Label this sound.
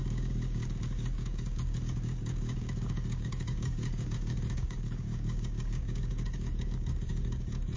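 paratrike engine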